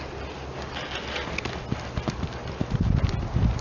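Hoofbeats of a ridden horse thudding on loose arena sand, getting louder and heavier about three seconds in.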